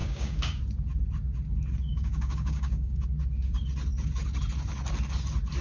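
Paint being worked onto a canvas: quick, irregular dry scratching and rubbing strokes of a painting tool on the surface, over a steady low hum.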